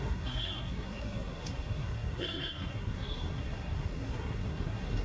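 Steady low road-traffic rumble with a few short, high vehicle-horn toots, about one second and again about two and a half seconds in.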